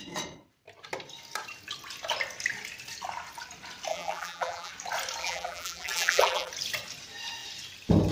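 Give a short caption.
Tap water running and splashing onto china plates in a kitchen sink as the dishes are rinsed.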